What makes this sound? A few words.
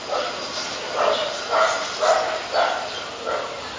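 animal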